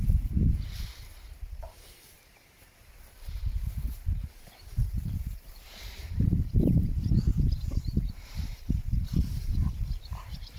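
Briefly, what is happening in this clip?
A mother dog and her puppies moving, nursing and scuffling on grass, with a few faint puppy squeaks, over an uneven low rumble that swells and fades.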